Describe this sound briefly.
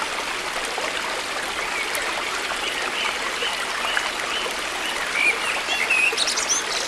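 Woodland stream running over rocks: a steady, unbroken rush of water, with a few faint high chirps now and then.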